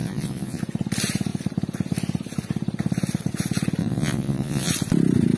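Single-cylinder engine of an underbone motorcycle running with a fast, even putter. It becomes clearly louder about four and a half seconds in.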